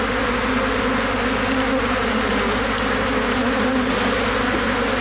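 A honeybee swarm settled on the ground, buzzing with a steady, even hum.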